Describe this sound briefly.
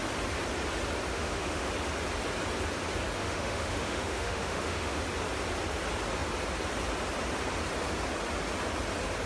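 Loud, steady rush of wind and engine noise in a transport aircraft's cargo hold with the rear ramp open in flight.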